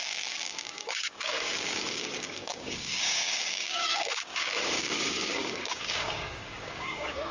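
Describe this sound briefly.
Aerial fireworks bursting overhead: about eight sharp, irregularly spaced bangs from exploding shells, with a crackling fizz from glittering stars between them.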